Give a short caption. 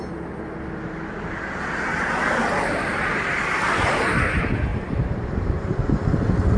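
Highway traffic.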